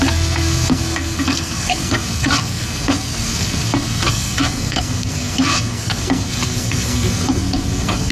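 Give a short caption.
Garlic, chili, ginger and onions sizzling as they fry in a large metal pot, while a metal spoon stirs them and clinks against the pot many times at an uneven pace.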